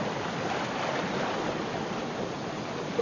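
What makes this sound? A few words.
waves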